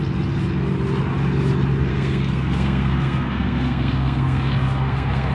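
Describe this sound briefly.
An engine running steadily, a low hum that holds one pitch.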